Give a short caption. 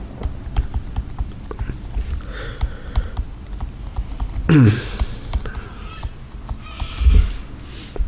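Stylus tapping and scratching on a tablet screen as numbers are handwritten: faint, irregular small clicks.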